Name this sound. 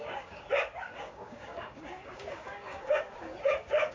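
dog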